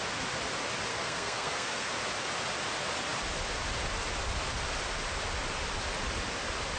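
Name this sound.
ambience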